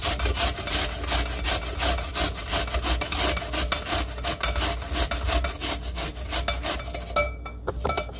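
Zucchini being grated down the coarse side of a stainless steel box grater: repeated rasping strokes, about three a second, that thin out and stop shortly before the end.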